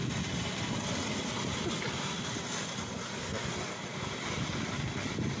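Steady outdoor background noise with a low, uneven rumble.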